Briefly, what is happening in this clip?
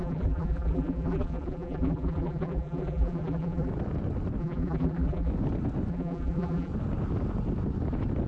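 Wind buffeting the microphone of a road bike riding at about 40 km/h: a steady, loud low rush of wind noise.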